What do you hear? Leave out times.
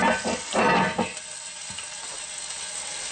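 Hot fat sizzling around a turkey in a preheated cast iron Dutch oven.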